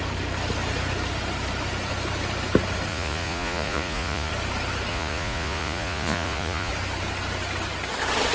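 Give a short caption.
Steady rush of water running over rocks in a small trail-side stream.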